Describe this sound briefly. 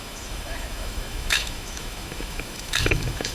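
Paintball markers firing single shots.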